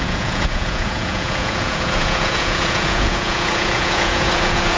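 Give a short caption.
Renault Master van's 2.3 dCi diesel engine idling with a steady hum, under an uneven low rumble.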